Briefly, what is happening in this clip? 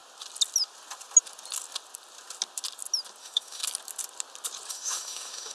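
Small songbirds giving many short, high chirps, mixed with frequent light ticks and taps throughout.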